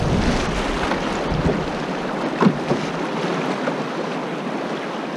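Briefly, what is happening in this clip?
Fast, shallow river water rushing and splashing around a moving canoe.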